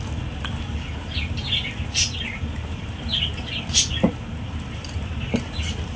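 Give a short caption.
Wire whisk beating thick biscuit batter in a glass bowl, over a steady low hum, with short high chirps scattered irregularly through it.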